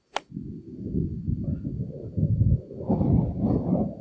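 A golf club strikes a ball off an asphalt cart path with a single sharp crack. Right after it comes a low, uneven rumble of wind on the microphone.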